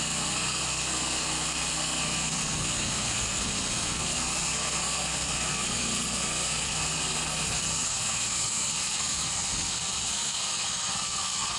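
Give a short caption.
Band sawmill running on its 13 HP Honda single-cylinder petrol engine, a steady engine sound.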